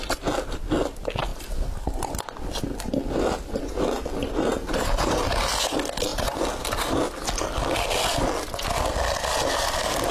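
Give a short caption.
Close-miked crunching and chewing of crushed matcha ice, mixed with a metal spoon scraping and scooping the ice in a plastic bowl.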